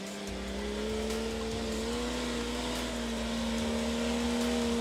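Off-road 4x4 vehicle's engine running at steady revs under load with a low rumble, its pitch rising slightly about two seconds in.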